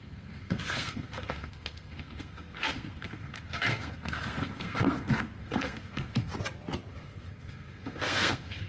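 Cardboard box being opened by hand: packing tape ripped off the top seam and the flaps pulled back. A run of irregular rips, scrapes and knocks of cardboard, loudest about halfway through, with a longer rustle near the end as a flap is swung open.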